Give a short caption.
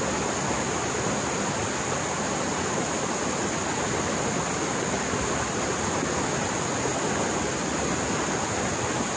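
Mountain stream in spate after heavy rain, flowing fast and roaring: a steady, unbroken rush of water with no pauses or changes.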